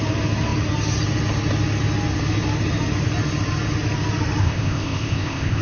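Steady street-traffic din of vehicle engines running and idling, with a low hum throughout and a brief high tick about a second in.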